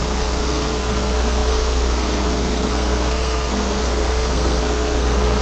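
Steady electrical hum with a thin steady tone and hiss from the recording chain; no other sound.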